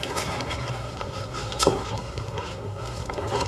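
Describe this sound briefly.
A cardboard frozen-meal box picked up and handled, giving a few light scrapes and taps.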